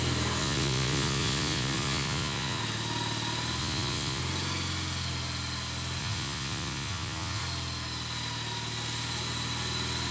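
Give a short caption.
Gravely garden tractor's engine running steadily while it pushes snow with a front plow blade.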